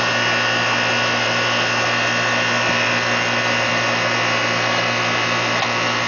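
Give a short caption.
A 2.5-ton Nordyne condensing unit's compressor runs with a steady hum, pumping the system down against a closed liquid valve.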